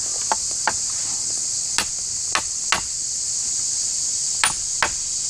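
Sharp wooden knocks of a wedge being tapped into the split end of a wooden hoe handle to spread the slot apart: two light taps, then a run of three and a run of four sharper knocks. A steady high insect hiss runs behind.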